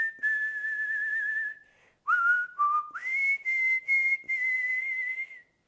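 A person whistling a short tune in two phrases. Each phrase climbs through a few notes to a long held high note that wavers slightly, and the whistling stops about five and a half seconds in.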